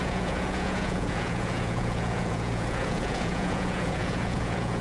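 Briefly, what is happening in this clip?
Cessna 150H's four-cylinder Continental O-200 engine and propeller, heard from inside the cabin.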